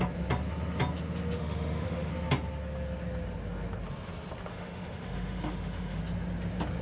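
Pickup truck engine running at low speed as it slowly pulls a fifth-wheel trailer, a steady low rumble. A few sharp clicks and knocks sound over it, the loudest about two seconds in.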